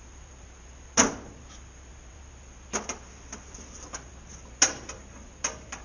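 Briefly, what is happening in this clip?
Metal shed doors rattling and knocking.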